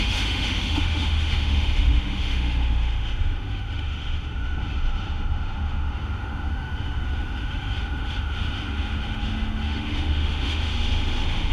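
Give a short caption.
BMW motorcycle engine running at road speed under a steady rush of wind on the bike-mounted camera's microphone.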